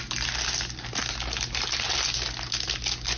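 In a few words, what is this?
plastic bag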